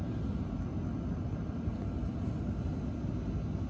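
Steady low outdoor rumble, even throughout, with no distinct calls or impacts standing out.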